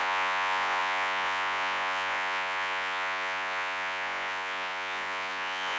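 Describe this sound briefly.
Crowd applauding steadily.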